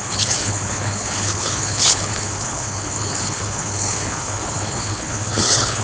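A steady, high-pitched chorus of insects such as crickets, with a few brief scuffs, the loudest about one and a half seconds in.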